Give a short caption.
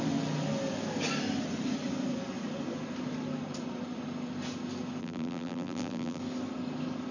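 Inside a moving Wright Eclipse Urban-bodied Volvo single-deck bus: the diesel engine and cooling fan run with steady road noise. The engine note rises and falls with speed a couple of times, and a few light rattles sound from the cabin.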